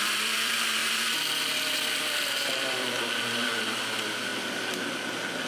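Electric blender running at speed, chopping a jar packed with watermelon pulp down into juice. The motor's pitch sags a little in the first second or so as it takes the load, then holds steady.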